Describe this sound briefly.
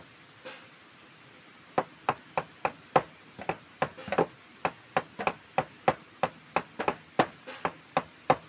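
A hand tool chopping at an upright wooden pole.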